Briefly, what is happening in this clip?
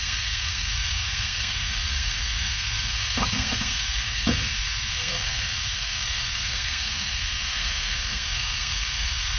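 Food sizzling steadily in a frying pan on a portable single-burner camp stove.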